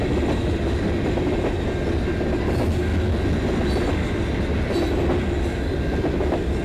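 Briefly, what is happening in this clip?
Freight cars of a long CN mixed freight train rolling past close by: a steady loud rumble of steel wheels on the rails, with clacks as the wheels cross the rail joints.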